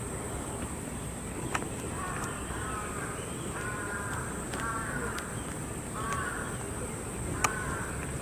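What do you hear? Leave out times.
A crow cawing again and again, short hoarse caws coming in runs, with a steady high hiss behind and a few sharp ticks.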